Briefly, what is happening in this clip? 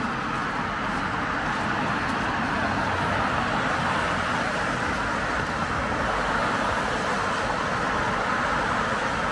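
Steady road traffic on a wide multi-lane road: cars passing below blend into a continuous rush of tyres and engines.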